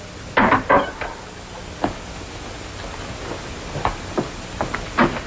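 A series of light clicks and knocks in a quiet room: a quick cluster of sharper ones about half a second to a second in, then single taps scattered through the rest.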